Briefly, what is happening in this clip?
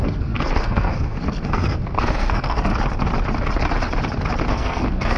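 Chainless downhill mountain bike descending a rough dirt trail at speed: wind rushing over the microphone and tyres rumbling over the ground, with frequent knocks and clatters from the bike.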